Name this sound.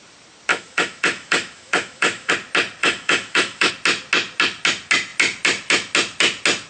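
hammer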